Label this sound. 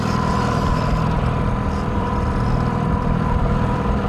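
boat motor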